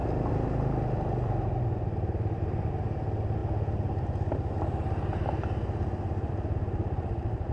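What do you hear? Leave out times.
Motorbike engine running steadily amid street traffic noise.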